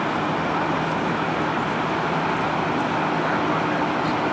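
Steady drone of the self-unloading lake freighter Sam Laud's engines as it passes: a low hum at a constant pitch over an even hiss.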